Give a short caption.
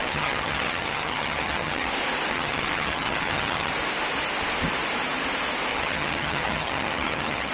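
Rain falling steadily: a constant, even hiss.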